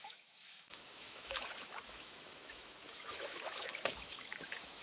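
A canoe being paddled on calm water: faint swishes and drips of the paddle strokes, with a couple of short sharp clicks about one and a half and three and a half seconds in.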